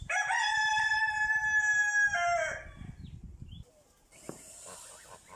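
A rooster crowing once, one long cock-a-doodle-doo of about two and a half seconds that starts just under half a second in, rises at its start and drops away at its end.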